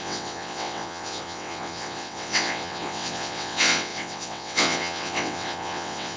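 Metal ladle stirring chicken masala in an open pressure cooker, knocking against the pot three times, sharpest about three and a half seconds in, over a steady faint simmering sizzle.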